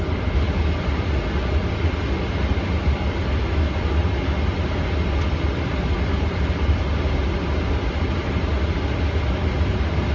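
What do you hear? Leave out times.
Steady flight-deck noise of a Boeing 777 taxiing slowly in to its stand with the engines at idle: a constant deep rumble with a faint steady high whine over it.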